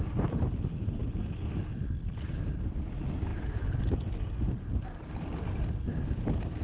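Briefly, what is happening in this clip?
Wind buffeting the microphone as a mountain bike, a Rocky Mountain Instinct, rolls fast down a loose gravel and dirt trail, with the rumble of the knobby tyres and small rattles of the bike over stones. The rumbling noise surges and eases with speed throughout.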